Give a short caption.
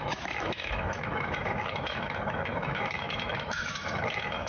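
Scattered clicks and knocks as a plastic toy truck and glass marbles are handled.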